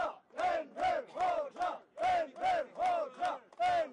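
A crowd of people chanting a slogan in unison, clapping in time, with about three loud shouted syllables a second in a steady repeating rhythm.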